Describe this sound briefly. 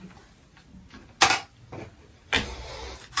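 Glassware, a wine bottle and a metal ice bucket clinking and knocking as they are gathered onto a serving tray: four or five separate knocks.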